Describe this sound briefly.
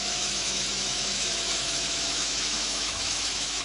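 CNC steel strip hole-drilling and bending machine running: a steady whirring hiss with a steady hum and a few light clicks and knocks.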